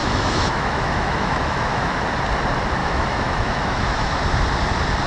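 Steady rushing of water pouring through a pond's outflow. A higher hiss drops away less than a second in.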